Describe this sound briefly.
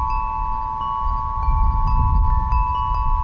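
Wind chimes ringing: several long overlapping tones that hold and layer.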